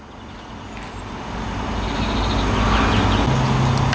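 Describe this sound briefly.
Outdoor ambience fading in from silence.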